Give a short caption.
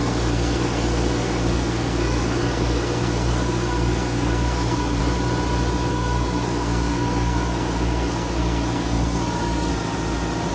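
Massey Ferguson 385 tractor's four-cylinder diesel engine running steadily under load, driving a wheat thresher through its PTO shaft, with the thresher's drum and belts running alongside.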